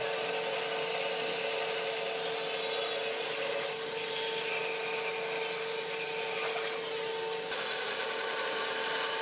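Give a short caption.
A band saw running and cutting a curve through a thick wooden slab: a steady rasping hiss of the blade in the wood over a steady whine, the tone shifting abruptly a few times.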